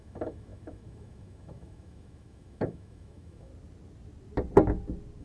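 Clunks and knocks of a Tata Altroz's bonnet being handled as its prop rod is taken down and the bonnet lowered, a few light knocks in the first three seconds and a louder cluster of knocks from about four and a half seconds on, over a faint low hum.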